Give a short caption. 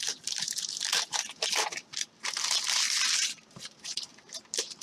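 Stack of football trading cards being flipped through by hand: repeated sliding swishes and sharp card snaps, in bursts with short pauses between them.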